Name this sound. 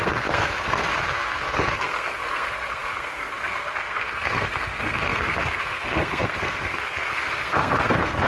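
wind noise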